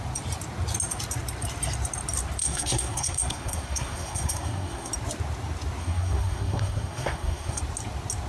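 A dog's collar tags jingling faintly as the dog moves and sniffs, in scattered clusters of small metallic clicks and tinkles, busiest from about half a second in to about three and a half seconds in and again near the end, over a low steady rumble.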